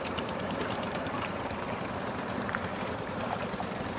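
Small boat's engine running steadily while the boat moves along the river.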